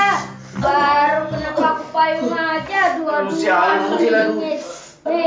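A young boy crying and wailing loudly in long, wavering cries, broken by a short pause about half a second in and another near the end.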